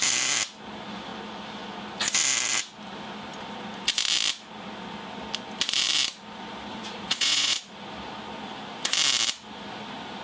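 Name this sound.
MIG welder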